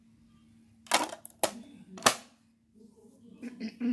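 A cough, then two sharp clicks about half a second and a second later, the second the louder: the lid of a Sylvania portable DVD player being snapped shut on a disc, after which the player starts loading.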